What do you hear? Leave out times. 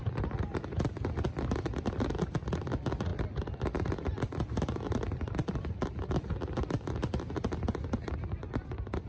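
Large fireworks display going off.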